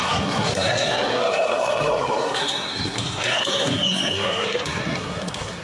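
Game sound from a basketball court: a ball bouncing on the hardwood floor, sneakers squeaking in short high chirps, and players' voices calling out.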